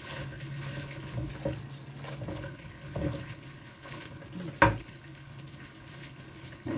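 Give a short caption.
Silicone spatula stirring thick sweet-and-sour sauce simmering in a nonstick wok, with scattered knocks of the spatula against the pan.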